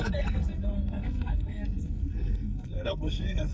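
Steady low rumble of a car's engine and tyres heard from inside the moving cabin, under people talking.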